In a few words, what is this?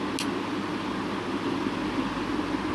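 computer click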